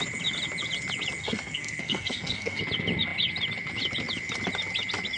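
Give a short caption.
A brood of young chicks peeping nonstop, many short high peeps overlapping, over a steady high-pitched tone.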